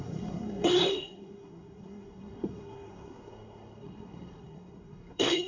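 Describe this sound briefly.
A pair of Hella disc horns blaring in short, loud blasts.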